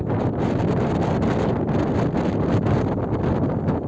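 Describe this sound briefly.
Steady running noise of a passenger train, heard from an open coach door: wheels rumbling on the rails, with wind buffeting the microphone.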